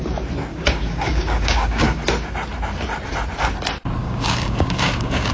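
A dog panting. After a brief break about three and a half seconds in, a low steady hum runs under it.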